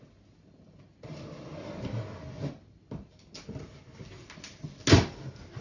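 Knife cutting the packing tape on a cardboard box, with scraping and rustling of the cardboard in stretches, and one sharp knock about five seconds in.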